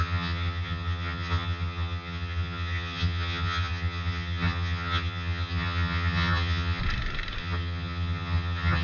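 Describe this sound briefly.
Rigid 29er mountain bike rolling over a rough, rocky dirt track: a steady tyre rumble on gravel, with frequent knocks and rattles as the unsuspended bike jolts over stones.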